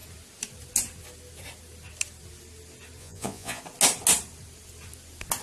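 A handful of sharp clicks and light knocks from hands handling a small aluminium-cased Lvpin LP-838 amplifier, the loudest pair about four seconds in, over a faint low hum that fades about four seconds in.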